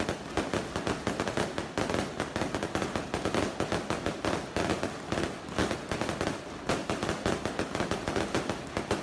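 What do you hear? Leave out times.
Aerial fireworks bursting in a dense, continuous barrage of rapid bangs and crackling.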